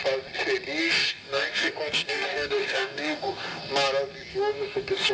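Only speech: a voice speaking a recorded birthday message, with a thin, telephone-like sound.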